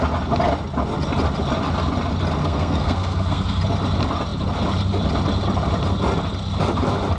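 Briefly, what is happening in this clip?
The 2005 Pontiac Grand Prix demolition car's engine running steadily, heard from inside the stripped cabin as the car is driven. The car is running with a broken subframe, its engine dropped toward the ground.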